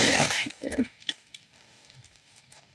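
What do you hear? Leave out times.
A couple of light clicks.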